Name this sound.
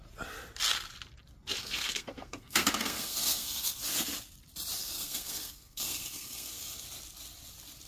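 plastic bag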